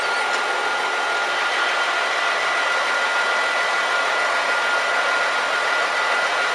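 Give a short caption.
Diesel train running close by: a steady mechanical engine and rail noise.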